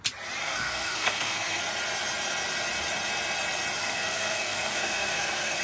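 Craft embossing heat gun switched on with a click, its fan then running with a steady whoosh and a faint high whine as it warms up before melting embossing powder.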